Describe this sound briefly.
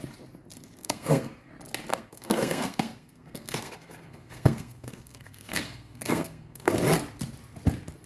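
Packing tape being ripped and peeled off a cardboard box in irregular rasping tears, with cardboard and plastic wrap crinkling as the box is opened.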